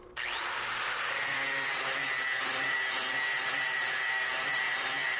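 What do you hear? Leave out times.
Angle grinder with an abrasive disc grinding rust off a carbon steel plate.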